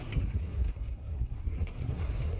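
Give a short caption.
Calibre Bossnut mountain bike rolling along a dirt singletrack: steady low wind noise on the camera's microphone over tyre noise, with scattered small clicks and rattles from the bike on the rough ground.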